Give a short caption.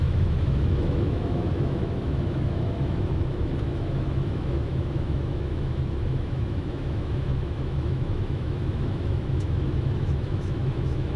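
Boeing 777 cockpit noise on approach.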